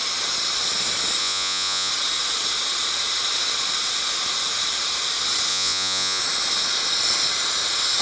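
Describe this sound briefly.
Air-acetylene torch flame hissing steadily as it heats a short copper tube.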